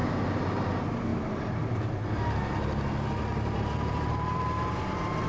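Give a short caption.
Ford LTL9000 semi truck's diesel engine running under load, heard from inside the cab as a steady drone.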